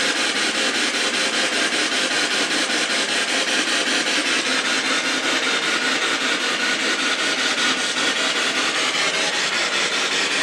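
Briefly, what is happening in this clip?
Spirit box sweeping the radio band: a continuous hiss of static, chopped into rapid even pulses, with a few faint clicks along the way.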